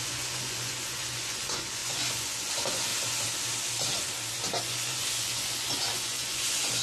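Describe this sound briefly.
Shrimp and vegetables sizzling in an oiled wok while being stir-fried with a metal slotted spatula, which scrapes and clacks against the pan many times at an uneven pace.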